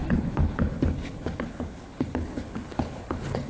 tip tap on the wooden platform
Santa Maria dello Spasimo, former church, 21/03/2009